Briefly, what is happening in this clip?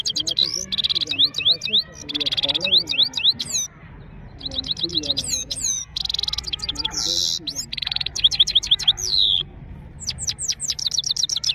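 Himalayan goldfinch singing.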